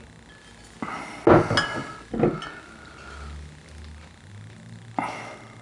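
Glass soda bottles clinking as they are handled and swapped. The loudest is a sharp clink about one and a half seconds in, with a brief ringing after it; softer knocks follow a second later and again near the end.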